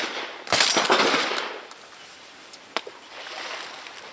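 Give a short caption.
Shotgun shots in two pairs.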